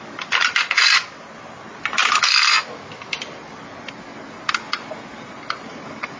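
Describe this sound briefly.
Clicking and clattering of a toy ambulance being handled and turned over in the hands above a box of toy cars.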